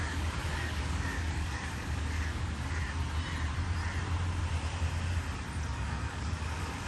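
Steady low rumble and hiss of distant road traffic, with no distinct events standing out.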